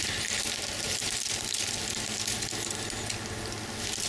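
Light, irregular crackling and rustling of dry vegetation being brushed or trodden, over a low steady hum.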